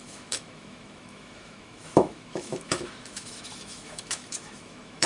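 Clear acrylic stamp block knocking and clicking against the work surface as it is handled, pressed and lifted off the card: a faint click about half a second in, a sharper knock halfway through followed by a few lighter clicks, and another click near the end.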